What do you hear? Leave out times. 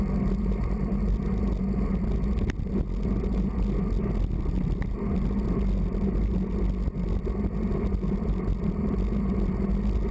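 Steady, loud wind rumble on the microphone of a handlebar-mounted action camera on a road bike at race speed, mixed with road-bike tyre noise on the asphalt.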